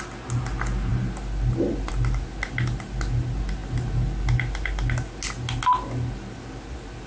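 Keys being pressed on a teXet push-button feature phone as a number is dialled: a quick run of faint key clicks with short keypad tones. A short, louder beep comes about six seconds in.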